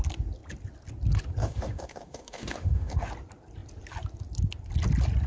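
Wind gusting on the microphone and water sloshing around a small wooden fishing boat, with scattered small clicks and rustles as a fish is worked out of a net and handled.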